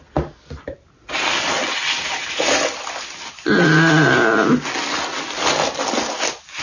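Tissue paper rustling and being handled in a box, with a few light clicks at first. About three and a half seconds in comes one short, low, whine-like voiced sound, the loudest thing here.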